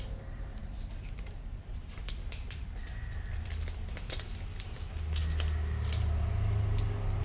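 Crinkling and clicking of the plastic protective wrap as it is handled and peeled off a new smartphone, in a quick run of sharp crackles from about two seconds in. A low rumble swells in the second half.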